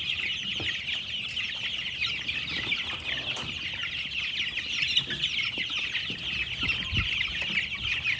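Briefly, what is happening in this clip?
Dense, continuous peeping of a large flock of meat-bird chicks, many high chirps overlapping into a steady chorus. A few sharp clicks stand out.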